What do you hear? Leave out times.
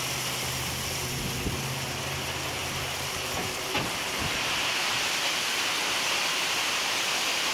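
Gravel pouring out of a raised dump truck bed onto a growing pile.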